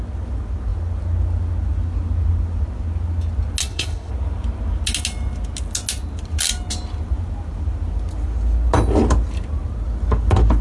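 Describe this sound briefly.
Ratcheting hand crimping tool clicking as a terminal is crimped onto a wire, heard as scattered sharp metallic clicks, some in quick runs of two or three, along with small tools being handled. A low steady hum runs underneath.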